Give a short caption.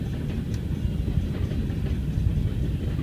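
Freight train of BNSF covered hopper cars rolling past: a steady low rumble of steel wheels on rail.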